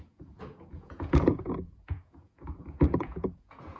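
Kitchen knife cutting dental chew sticks on a cutting board: a series of irregular knocks as the blade goes through the chews and strikes the board, the loudest about a second in and again about three seconds in.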